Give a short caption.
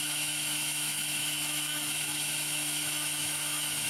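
CNC router spindle running with a V-bit, cutting a carved outline into a wooden board: a steady machine whine with the hiss of the cut.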